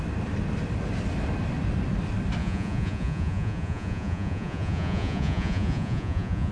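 Train rolling by with a steady low rumble of wheels on rails, with a short high squeal near the end.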